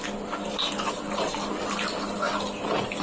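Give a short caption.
Two people eating rice and curry with their hands: faint wet chewing and mouth sounds, with many small scattered clicks. A faint steady hum runs underneath.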